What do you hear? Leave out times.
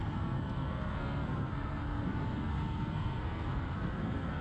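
Stock Yamaha Exciter 150 motorcycle engine launching hard from a standstill and accelerating.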